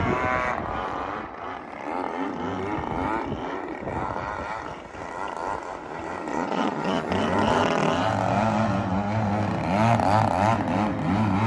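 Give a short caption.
Large radio-controlled aerobatic planes' 38 cc petrol engines buzzing overhead, the pitch rising and falling continually as the planes manoeuvre and change throttle.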